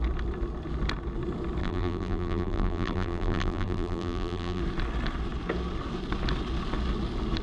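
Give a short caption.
Wind buffeting the microphone of a handlebar-mounted camera over the rumble and clatter of a knobby fat-tyre bicycle being ridden over concrete and sand.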